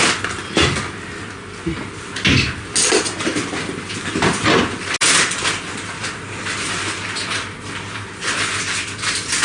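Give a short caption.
Irregular rustling and clattering with several dull knocks, from things being handled close by.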